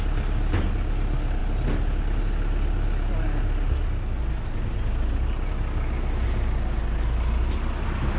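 Steady low rumble of a road vehicle in motion, with street traffic noise; the low drone shifts about three and a half seconds in.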